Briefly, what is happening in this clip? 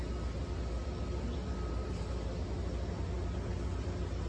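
Steady low engine rumble.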